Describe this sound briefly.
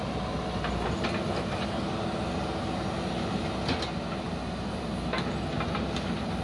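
Diesel engine of a JCB 3DX backhoe loader running under hydraulic load as its backhoe digs a trench, with scattered knocks and clatter from the bucket working the soil.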